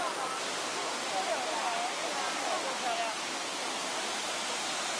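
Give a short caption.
Waterfall in high flow pouring heavily into its plunge pool: a steady rush of water.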